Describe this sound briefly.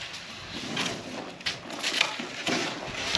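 Rigid foam insulation boards being pulled apart along a saw cut and handled, with scattered creaks, scrapes and cracks of the foam.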